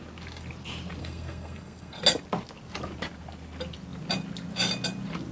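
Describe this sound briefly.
Scattered small clicks and taps of people eating oranges at a table, pulling apart and handling the segments.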